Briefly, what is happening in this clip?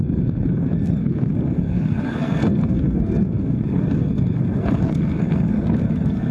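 Wind noise on the microphone and road rumble from a bicycle riding on concrete, with motor traffic such as motorcycles passing, and a few short clicks or rattles.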